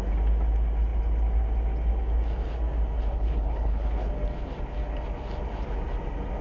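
Steady low rumble, without distinct events.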